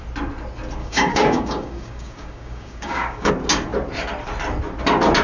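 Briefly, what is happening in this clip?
A long-shafted hand driver working the nut off the back of an old step-van door handle: metal clicking and scraping against the handle hardware and door.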